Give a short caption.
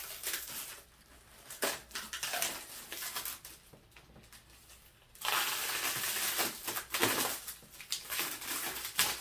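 Plastic wrapping crinkling and rustling in irregular bursts as it is peeled off an acrylic storage cabinet.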